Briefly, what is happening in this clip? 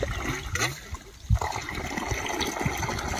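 Water pouring and trickling from a black irrigation hose onto waterlogged soil.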